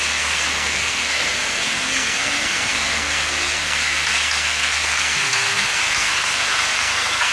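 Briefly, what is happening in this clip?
Motorized Thomas & Friends toy train running, a steady whirring hiss of its small battery motor and wheels on plastic track.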